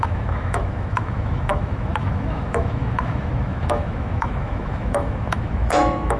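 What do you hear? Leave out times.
Table tennis rally.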